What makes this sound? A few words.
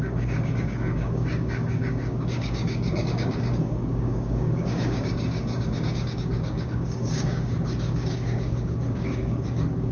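marker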